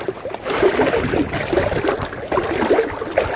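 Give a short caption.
Small waves lapping and slapping against a kayak's hull, an irregular splashing with scattered sharp knocks.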